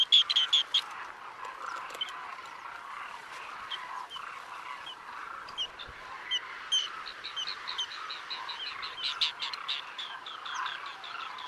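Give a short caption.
A steady chorus of croaking frogs.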